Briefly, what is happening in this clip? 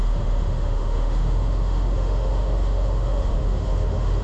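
Large fishing boat's engines running steadily underway: a deep, even rumble that does not change.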